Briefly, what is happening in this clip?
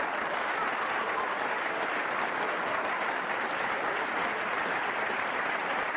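Steady, dense applause-like clapping noise that holds unbroken.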